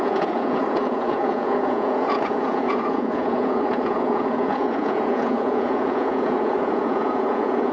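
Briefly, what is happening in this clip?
Playmobil garden-scale model train running along outdoor track, its electric motor and gearing whirring steadily at close range, with occasional sharp clicks.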